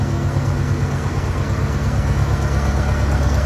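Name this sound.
engine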